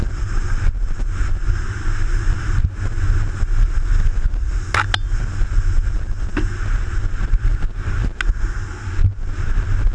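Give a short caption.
Mountain bike riding fast down a dirt singletrack: a steady wind rumble on the camera's microphone with tyre and frame rattle, and sharp knocks over bumps.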